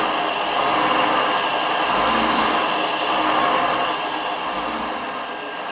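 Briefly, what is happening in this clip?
Metal shaper taking cuts across a steel vise jaw.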